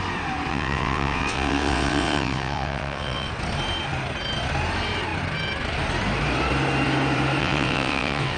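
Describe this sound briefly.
Self-loading concrete mixer truck's engine running and revving up and down as it works.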